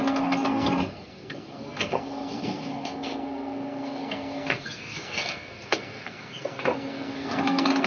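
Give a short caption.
Electric rebar bending machine running in two cycles as its turntable bends a bundle of steel bars into stirrups.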